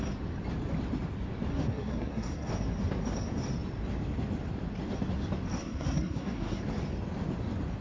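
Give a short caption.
Regional passenger train of coaches rolling through a station yard: a steady rumble of wheels with clacks over rail joints and points, and brief high wheel squeals now and then.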